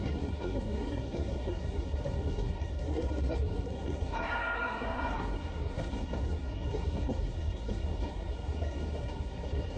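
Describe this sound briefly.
O scale model trains rolling along outdoor track, a steady noise of wheels running over the rails.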